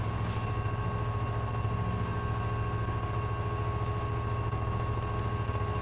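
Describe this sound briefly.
Diesel locomotive engine running, heard from inside the cab.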